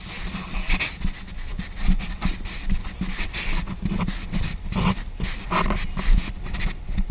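Rhythmic heavy breathing close to a body-worn camera, about one breath a second, over a steady patter of footsteps on a paved path and knocks and rubbing from the camera mount as the wearer walks.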